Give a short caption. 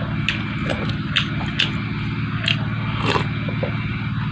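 Mouth sounds of someone eating rice and fried fish by hand: chewing with several short, sharp smacks, over a steady low hum.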